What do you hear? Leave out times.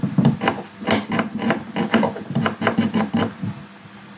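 Kitchen knife slicing shallots and chopping herbs on a wooden cutting board.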